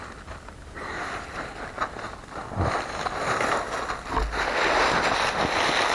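Footsteps rustling through brush and leaf litter. The rustle grows louder from about two and a half seconds in, with a few sharp clicks and a low thump about four seconds in.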